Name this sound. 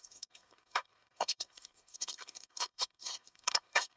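scraping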